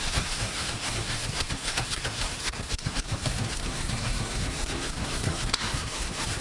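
A cloth waved rapidly by hand over the charcoal in a barrel smoker, a steady rush of moving air with quick flapping strokes, blowing on the microphone. It is fanning the dying coals back to flame.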